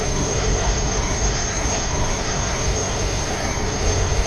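Steady hiss with a constant hum and a thin high whine under it, unchanging throughout: background noise of the recording.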